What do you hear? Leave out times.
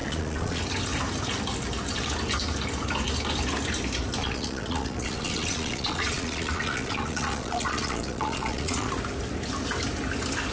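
Water running from a kitchen faucet through a hose attachment and splashing into a shallow sink bath.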